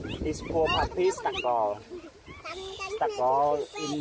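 Newborn puppy crying: a string of short, high whining cries that bend and fall in pitch, with a low rumble of wind or handling noise that stops about a second in.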